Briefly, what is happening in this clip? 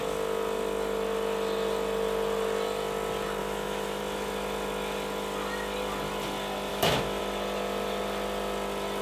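Rancilio Silvia espresso machine's vibratory pump humming steadily as it pushes water through the coffee puck during a shot that is running a little slow.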